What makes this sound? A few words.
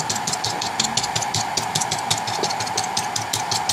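paintbrush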